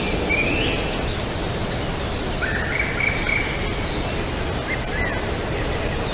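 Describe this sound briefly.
Several birds singing in the pre-dawn chorus.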